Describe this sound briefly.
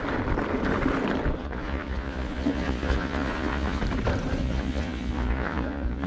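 Trek Fuel EX 7 mountain bike ridden along a dirt trail: tyre rumble and bike rattle under steady wind buffeting on the helmet camera's microphone, with a faint steady hum.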